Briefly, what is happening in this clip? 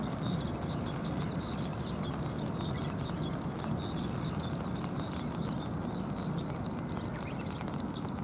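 Steady outdoor ambience in rain by a river.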